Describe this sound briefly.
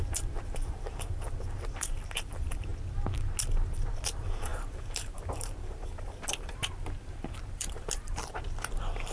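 Close-miked chewing and biting of rice and fried pork belly: many sharp, wet mouth clicks and smacks over a steady low hum.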